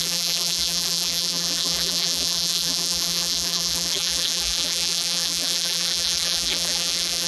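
Sliced tomatoes and green chillies sizzling in oil in an aluminium pot over a camping gas stove: a steady hiss that grows a little louder about three and a half seconds in.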